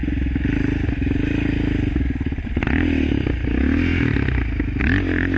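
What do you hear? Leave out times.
2019 Yamaha Raptor 700's single-cylinder four-stroke engine running through an Alba Racing full exhaust system with ECU tune, its revs rising and falling repeatedly.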